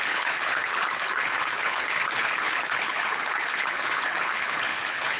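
Congregation applauding: a steady round of clapping from many hands, easing a little near the end.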